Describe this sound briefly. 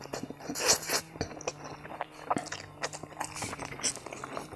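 Close-up mouth sounds of eating: spicy ramen noodles being slurped and chewed, with many small wet smacks and clicks.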